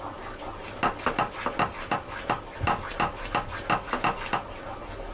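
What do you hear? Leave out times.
A spatula stirring and scraping a thick, thickening milk pudding mixture in a metal pan.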